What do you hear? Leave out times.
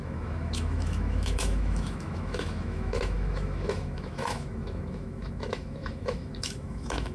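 Close-up eating sounds: crunchy bites and chewing of pizza crust and cubes of pear.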